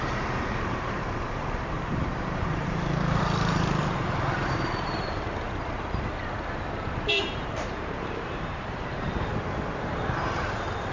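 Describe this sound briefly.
Steady city street traffic.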